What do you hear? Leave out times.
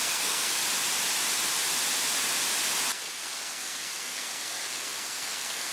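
Steady rushing roar of Dudhsagar Falls, a very high waterfall, its water crashing down.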